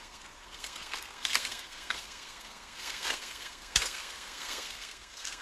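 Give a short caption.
Leafy vines and branches being pulled and torn out by hand: rustling foliage with irregular sharp snaps of breaking stems.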